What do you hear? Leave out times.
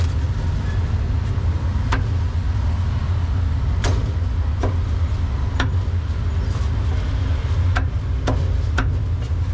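Meat cleaver chopping roast duck on a thick round wooden chopping block: irregular sharp chops, some in quick runs, over a steady low rumble of street traffic.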